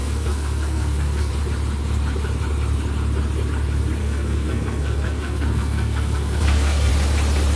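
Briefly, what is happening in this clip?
A Swaraj 855 FE tractor's three-cylinder diesel engine runs steadily under load, driving a wheat thresher through its PTO shaft, with the thresher's drum and sieves churning.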